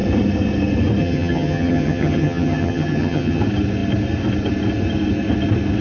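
Electrolux EWC1050 washing machine in the main wash of a 90 °C cotton cycle: towels tumbling in the turning drum over a steady hum, with small irregular knocks and swishes.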